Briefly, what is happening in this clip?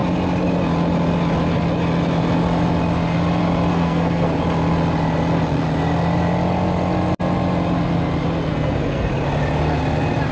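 ATV engine running at a steady trail-riding speed.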